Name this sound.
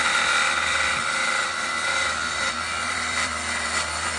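power saw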